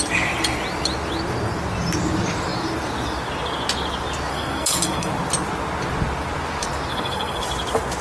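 A spanner clicking and tapping against metal while working at a motorcycle engine's cylinder, in scattered single clicks, the sharpest about five seconds in. Birds chirp throughout.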